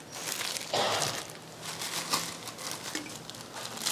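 Plastic instant-noodle seasoning sachets crinkling as they are handled, with a louder rustle about a second in.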